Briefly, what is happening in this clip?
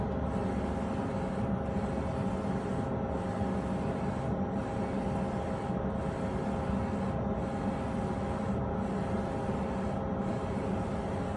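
Direct-to-garment printer running through a print.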